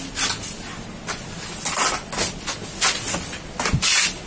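A few scattered light knocks and rustles, the loudest about two seconds in and near the end, with a low thump just before four seconds in.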